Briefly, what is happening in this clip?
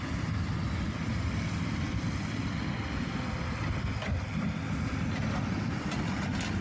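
Diesel engines of a hydraulic excavator and dump truck running steadily at a distance, a low rumble.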